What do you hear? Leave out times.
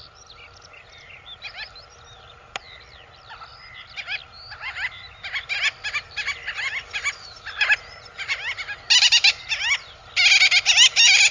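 Black-bellied sandgrouse calling.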